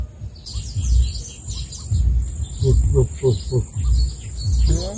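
Outdoor ambience: many quick bird chirps over a steady high-pitched insect drone, with low rumbling underneath.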